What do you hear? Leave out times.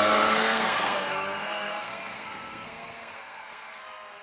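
Arctic Cat snowmobile's two-stroke engine revving hard as the sled pulls away.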